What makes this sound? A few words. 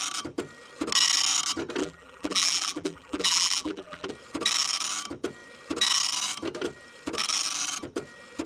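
mechanism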